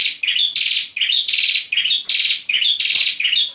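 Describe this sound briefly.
A small songbird singing at close range.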